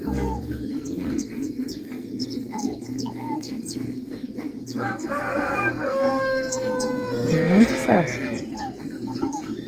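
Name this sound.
rooster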